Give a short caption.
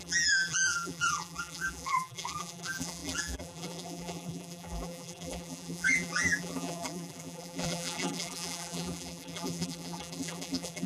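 Havanese puppies crowded at a shared feeding pan: soft, repeated short puppy sounds.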